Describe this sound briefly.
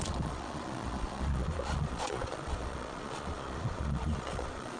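Wooden craft sticks clicking and tapping as they are handled and pushed into slits in a box, a few separate sharp clicks over soft, uneven low thumps.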